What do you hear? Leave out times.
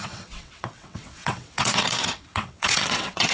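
Plastic toy mallet tapping the plastic ice blocks of a penguin ice-breaking game, with blocks clattering as they knock loose: about a dozen sharp clicks at uneven spacing, each with a short rattle.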